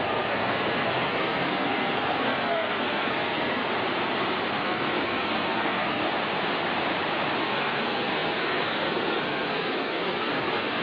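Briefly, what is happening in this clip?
Rushing water cascading over rocks, a steady, unbroken roar.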